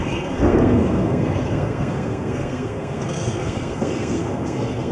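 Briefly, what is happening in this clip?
Steady low rumble over the city.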